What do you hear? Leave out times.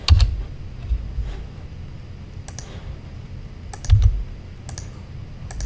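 Scattered keystrokes and mouse clicks at a computer.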